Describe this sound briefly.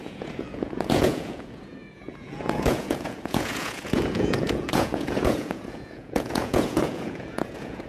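Many fireworks and firecrackers going off all around at once.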